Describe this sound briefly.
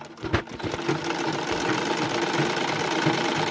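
Gloria sewing machine stitching a sleeve hem.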